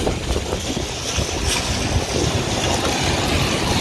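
Strong typhoon wind rumbling on the microphone, with a steady hiss of wind-driven rain.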